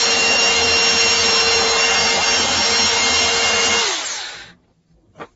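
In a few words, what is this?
electric drill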